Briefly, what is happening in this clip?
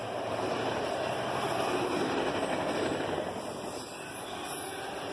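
Freight train of autorack cars rolling past close by: steady noise of steel wheels running on rail.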